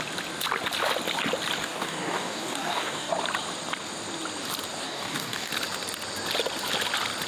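Shallow muddy water splashing and sloshing in irregular bursts as hands and a long-handled hand net move through it and a catch is scooped out, over a steady high-pitched buzz.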